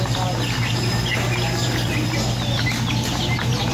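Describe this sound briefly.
Young domestic chickens peeping over and over in short, high chirps.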